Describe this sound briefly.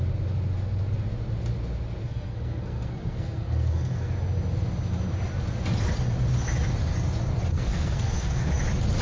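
Inside a battery-electric articulated city bus (New Flyer XE60) in motion: a steady low hum of the electric traction motors and road rumble.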